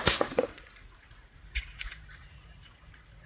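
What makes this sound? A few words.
air rifle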